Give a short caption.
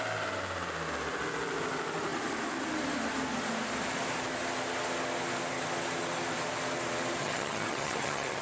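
Turbocharged BMW 2 Series engine running on a chassis dynamometer under the driver's throttle, with the dyno rollers and tyres adding a steady rushing noise.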